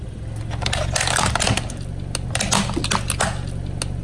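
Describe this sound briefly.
Car tyre rolling over and crushing hard plastic toys and plastic food containers.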